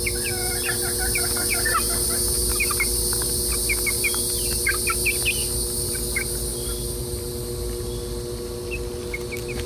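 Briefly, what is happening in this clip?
Silkie chickens clucking and peeping in short, scattered calls while they peck.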